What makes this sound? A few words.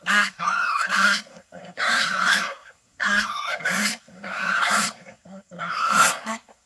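goose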